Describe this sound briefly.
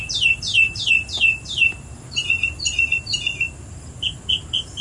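Small songbirds chirping and singing, with short repeated phrases, fast trills and quick downward-sweeping notes following one another.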